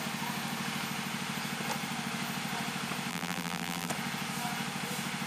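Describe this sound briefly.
Diesel generator set running steadily at constant speed, a low, even engine drone.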